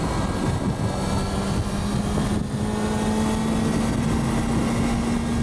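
Kawasaki ZX-6R inline-four engine running at steady freeway cruise, its note edging slightly higher in pitch, under a constant rush of wind and road noise.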